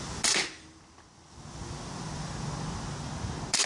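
Western Arms Beretta M84FS Cheetah gas blowback airsoft pistol firing two single shots about three seconds apart, each a sharp crack.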